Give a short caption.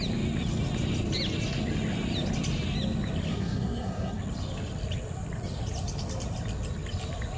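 Birds chirping and calling in the open, a scatter of short high notes throughout over a low background rumble.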